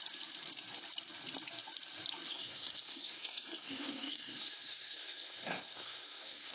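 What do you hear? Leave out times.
Kitchen sink faucet running in a steady stream, splashing at a person's mouth and into the sink basin.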